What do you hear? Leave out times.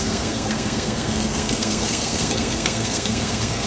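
Swordfish steak and shrimp sizzling steadily as they sear in hot shrimp oil in a pan.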